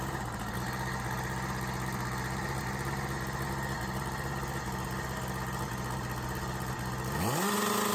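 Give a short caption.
Turbocharged drag-racing Funny Bike's engine running steadily at the starting line.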